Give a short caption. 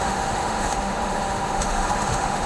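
Steady electrical hum and hiss from the recording setup, with faint, irregular high ticks scattered through it.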